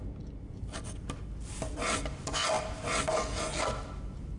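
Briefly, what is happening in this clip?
A pencil writing on paper: short, irregular strokes and taps.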